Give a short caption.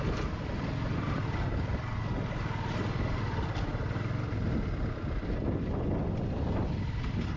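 Yamaha R15 V2 motorcycle's single-cylinder engine running steadily at low revs.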